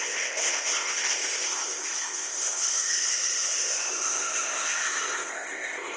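Chainsaw running with a steady, dense rattle of the chain, thin and high with little low end, easing slightly near the end.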